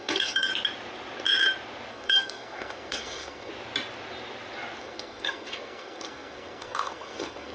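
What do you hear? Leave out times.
Spoon and fork clinking and scraping against a ceramic plate and a glass bowl while eating, in scattered sharp taps.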